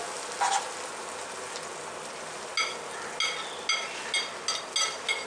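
Onion and ginger-garlic paste sizzling in oil in a nonstick kadai while a steel spoon stirs. About three seconds in, the spoon clinks sharply about nine times in quick succession as ground dry masala is knocked off it into the pan.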